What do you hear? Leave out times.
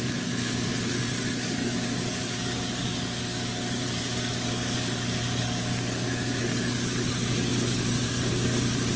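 CatGenie self-washing cat box running its wash cycle: a steady motor hum.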